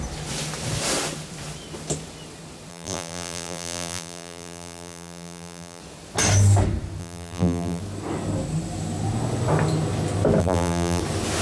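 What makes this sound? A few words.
elevator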